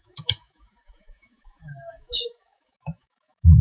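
Computer keyboard keys clicking in short, scattered runs as a few words are typed. A voice starts near the end.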